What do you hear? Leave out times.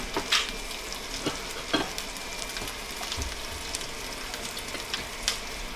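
Shrimp, garlic and shrimp paste sizzling in hot oil in a stainless steel pan on a gas burner, a steady crackling hiss.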